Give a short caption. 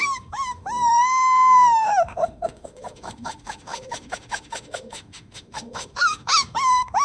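Puppy whining and crying: high whines that rise and fall in pitch, and runs of short, quickly repeated cries.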